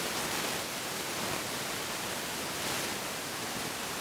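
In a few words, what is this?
hiss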